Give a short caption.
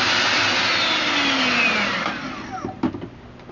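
18V cordless handheld vacuum cleaners running one after another, each motor giving a steady high-pitched whine.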